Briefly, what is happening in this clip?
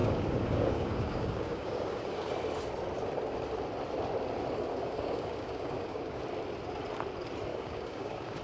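Steam-powered sawmill machinery running: the drive belts and cast pulleys turn with a steady mechanical rumble and clatter.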